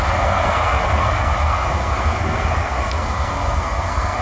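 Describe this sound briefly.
The four CFM56 jet engines of a Kuwait Airways Airbus A340-300 running as the airliner moves away down the runway, with a steady rushing sound and a deep rumble underneath, fading gradually.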